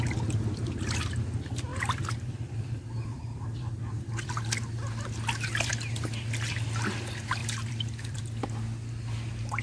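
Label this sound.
splashing water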